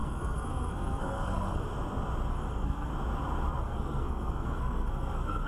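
Steady engine and road noise of a moving car, picked up by a dashcam.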